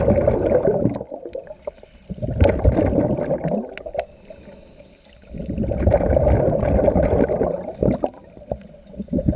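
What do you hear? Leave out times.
Scuba regulator exhaust bubbles heard underwater.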